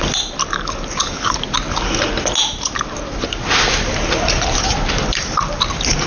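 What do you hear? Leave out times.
Bubblegum chewed and cracked close to the microphone: a run of sharp, irregular wet pops and clicks, with soft scratching of a tail comb on an oiled scalp beneath.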